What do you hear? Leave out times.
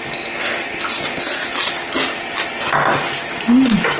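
Pork belly, shrimp and kimchi sizzling steadily on an electric grill plate, with chopsticks clicking against the grill and dishes and some chewing.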